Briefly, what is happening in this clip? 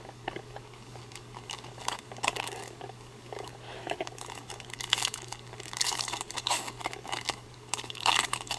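Foil trading-card pack wrapper crinkling and tearing as it is opened by hand.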